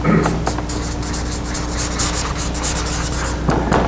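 Marker pen writing on a paper flip chart: a run of short, quick scratchy strokes as words are written out, over a steady low hum.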